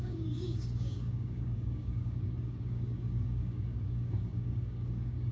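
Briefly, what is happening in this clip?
Steady low hum with no sharp impacts.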